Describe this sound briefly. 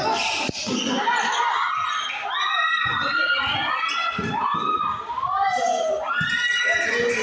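A basketball bouncing on a concrete court amid shouting and voices of players and onlookers.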